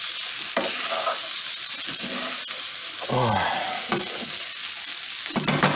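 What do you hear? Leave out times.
Diced potatoes frying in lard over high heat, sizzling steadily in a stone-coated frying pan, while a wooden spatula scrapes and turns them, with irregular scrapes and knocks against the pan.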